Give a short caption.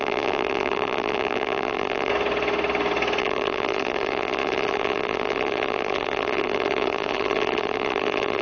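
16 mm film projector running: a steady mechanical whir with a constant pitched tone and a fast, even flutter beneath it, unchanging throughout.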